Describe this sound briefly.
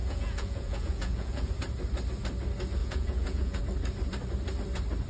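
The Disneyland Railroad steam locomotive Fred Gurley and its train running at low speed, heard from right behind the engine.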